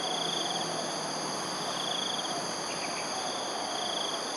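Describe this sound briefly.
Insect chorus in waterside vegetation.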